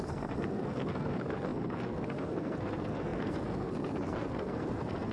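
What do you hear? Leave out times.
Wind rushing steadily over the microphone at the window of a moving train, over the train's running rumble.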